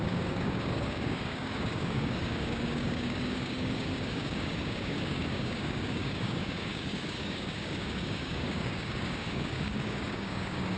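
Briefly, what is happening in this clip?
Race car engine running at track speed, its pitch climbing and dropping back several times as it accelerates and shifts. Heavy wind rush on the camera microphone mounted outside the car largely buries it.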